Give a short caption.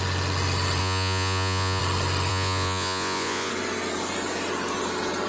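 Boat engine running steadily under a hiss of wind and water.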